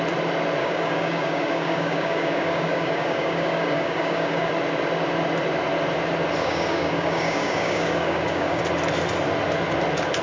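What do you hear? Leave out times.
A steady machine-like hum made of several held tones.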